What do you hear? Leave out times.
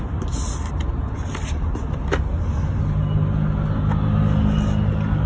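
Cardboard record sleeve and glossy paper lyric insert being handled: rustling, sliding and small taps as pages are turned and folded, over a low steady rumble.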